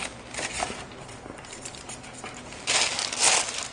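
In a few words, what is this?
plastic wrap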